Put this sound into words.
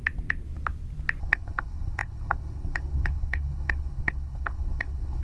Sound effects > Objects / House appliances
Cel Phone iPhone typing dialling sound Humdrum
Sound of dialling on an iPhone 14